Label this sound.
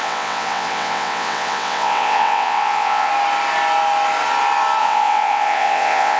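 model train horn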